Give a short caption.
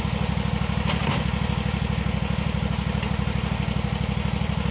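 An engine running steadily at one constant speed.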